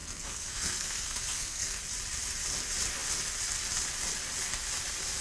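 Potato gnocchi frying in a hot pan with a spoonful of basil pesto just added: a steady sizzle that grows louder about half a second in, with a sharp clack near the end.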